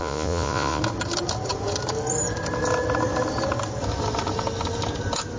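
Hard plastic parts of a nesting box and loose screws clicking and rattling as the box is put together by hand, over a faint whine that slowly wavers in pitch.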